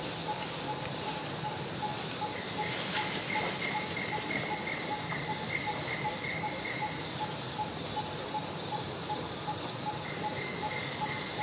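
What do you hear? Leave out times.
Insects chirping steadily.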